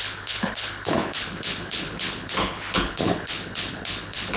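Gas hob's electric spark igniter clicking rapidly and evenly, about four clicks a second, as a burner is lit under a saucepan; the clicking stops just before the end.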